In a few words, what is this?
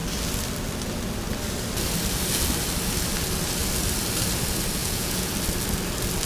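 sizzling food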